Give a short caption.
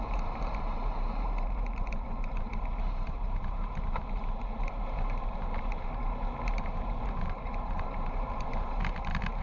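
Wind buffeting the microphone with steady road and tyre rumble, from a bicycle coasting fast downhill.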